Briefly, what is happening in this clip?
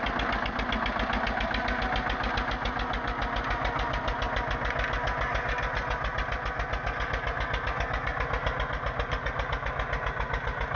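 Eicher 242 tractor's two-cylinder diesel engine running steadily under load as it pulls a 16-disc harrow.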